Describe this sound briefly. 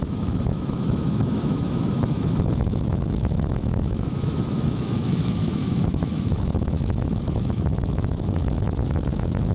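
Wind rushing over the microphone at downhill speed, over the steady rumble of longboard wheels rolling on asphalt.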